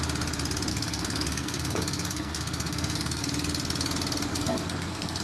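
Diesel engine of an F15 pick-and-carry crane running steadily.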